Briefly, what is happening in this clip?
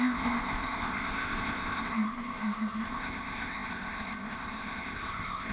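Enforcer Crackerbox RC boat's motor running flat out, heard from onboard the boat. Its pitch wavers slightly as the hull runs across chop, over a steady hiss of water spray.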